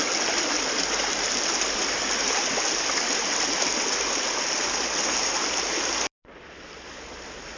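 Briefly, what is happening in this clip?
Creek water rushing over rocks close by, a steady noise.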